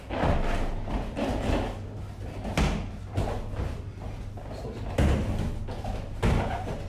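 Kickboxing sparring: gloved punches and kicks landing with sharp smacks, four clear hits a second or two apart, the loudest just past the middle.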